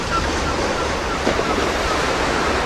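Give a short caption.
Sea ambience: a steady wash of waves, with seabirds calling, first a run of quick small chirps and later a few short sweeping cries.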